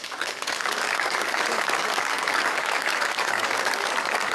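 Audience applause, swelling over the first second and then holding steady.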